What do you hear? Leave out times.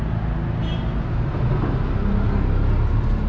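Steady low rumble of road traffic.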